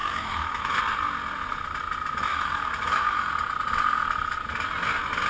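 Enduro motorcycle engines running, a steady drone with no revving.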